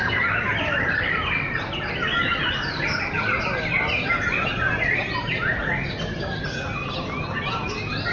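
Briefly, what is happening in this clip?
White-rumped shamas singing in contest cages: a dense, unbroken stream of quick varied whistles, trills and harsh squawky notes from several birds at once.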